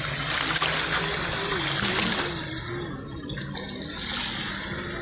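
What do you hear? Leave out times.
Small waves lapping and washing up on a sandy shore, faint, with a low steady hum underneath.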